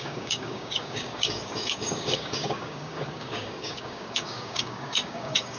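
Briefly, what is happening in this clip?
Large steel shears cutting leather: a run of sharp snips, a short pause.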